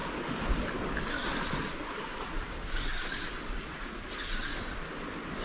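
Steady, high-pitched chorus of insects with a fine pulsing shimmer, with faint, irregular rustling and rubbing underneath.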